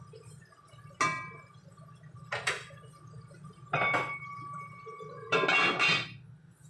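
Cookware clinking and knocking: a few sharp strikes, one left ringing for over a second, then the loudest clatter about five and a half seconds in as the lid is set on a granite-coated cooking pot.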